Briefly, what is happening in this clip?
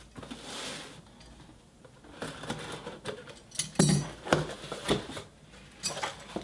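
Scissor blade scraping and slicing through packing tape along the seams of a cardboard box, with cardboard rubbing and a few sharp clicks.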